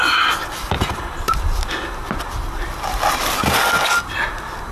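Heavy cast-iron parts of a vintage engineer's vice being handled: a few sharp metal knocks and clanks, with scraping as the heavy parts are dragged and shifted on a slab, the longest scrape coming near the end.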